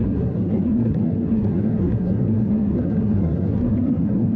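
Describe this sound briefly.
Airbus A319 cabin noise in the climb just after takeoff: the jet engines and airflow make a loud, steady rushing roar, with a steady low hum running under it.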